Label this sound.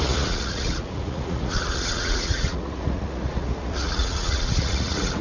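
fishing reel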